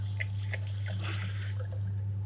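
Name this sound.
sink tap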